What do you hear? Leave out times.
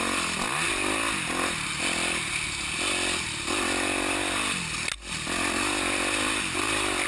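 Dirt bike engine revving up and down over and over as the rider works the throttle along a rough woods trail.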